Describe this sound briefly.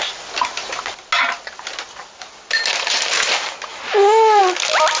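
Metal tongs and kitchen scissors clinking against a tabletop grill pan and dishes as meat is cut and served.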